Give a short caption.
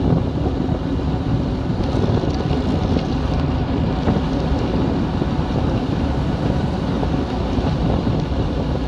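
Wind buffeting the microphone of a camera riding on a road bike descending at speed: a loud, steady, low rushing rumble, with a few sharp clicks.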